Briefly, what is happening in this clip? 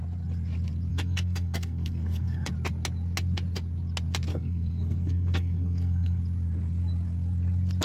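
Sharp, irregular knocks of a hatchet striking a bolo-type blade laid on green bamboo poles to split them, sometimes in quick runs of three to five blows. A steady low hum runs underneath.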